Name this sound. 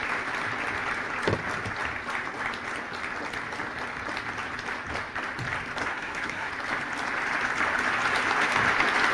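applause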